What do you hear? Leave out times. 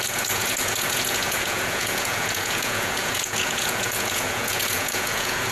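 Tomato sauce simmering in a frying pan with a steady sizzle and crackle, while frozen okra is tipped from a crinkling plastic bag into it.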